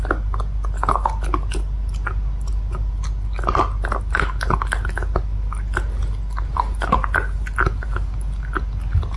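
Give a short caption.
A dog chewing and crunching a hard treat: irregular crunches and gnawing clicks come in bunches with short pauses between.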